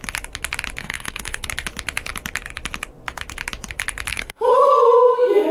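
Fast typing on a stock Womier SK-71, a 65% aluminium-framed mechanical keyboard with linear switches: a dense run of keystroke clicks. About four and a half seconds in the typing stops and a short voice clip takes over, falling in pitch.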